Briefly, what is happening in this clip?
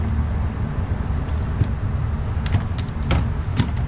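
Refrigerator compressor running with a steady low hum, a few light clicks over it.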